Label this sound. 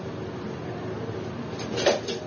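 spoon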